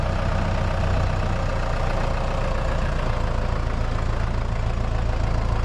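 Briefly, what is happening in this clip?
Farm tractor's diesel engine running steadily at a constant speed close by.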